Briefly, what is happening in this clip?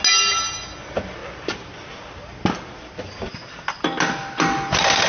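Scattered clunks and knocks as a heavy truck dual wheel is rolled off its hub.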